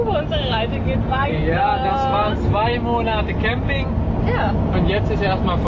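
A Volkswagen camper van driving: steady engine and road rumble heard inside the cabin, under two people talking.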